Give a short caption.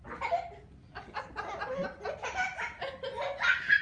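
People laughing.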